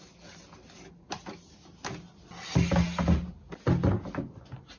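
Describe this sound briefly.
Objects being picked up and set down on a desk while tidying it.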